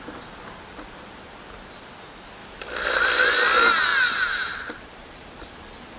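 Cordless drill running for about two seconds, its whine rising and falling in pitch, as it bores the top-left screw hole for a transducer mounting bracket into a fiberglass boat transom.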